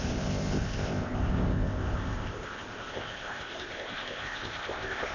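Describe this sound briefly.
Diesel multiple unit's diesel engines running with a steady low throb.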